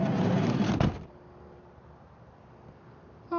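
A van's sliding side door rolling along its track and shutting with a thud about a second in. Near the end a steady, held humming tone begins.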